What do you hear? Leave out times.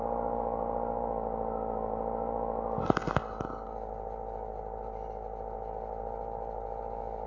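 A motor running with a steady whirring hum that wavers slightly in pitch a few times.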